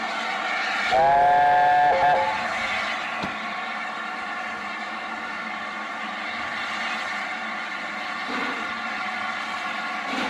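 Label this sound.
steam locomotive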